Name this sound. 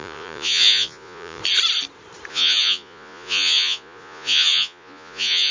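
fly reel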